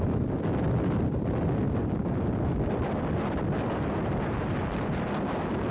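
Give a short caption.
Strong wind from a nearby tornado rushing and buffeting over the microphone, mixed with the steady noise of a moving vehicle. The noise is loud and even throughout, heaviest in the low range.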